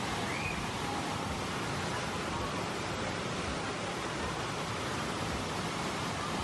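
Waterfall close by: a loud, steady rush of water pouring down a rock face.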